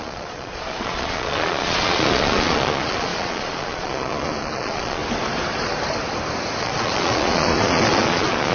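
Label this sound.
ocean waves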